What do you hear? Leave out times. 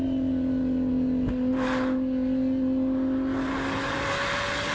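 Porsche 987 Boxster Spyder's flat-six engine heard from inside the cabin while driving.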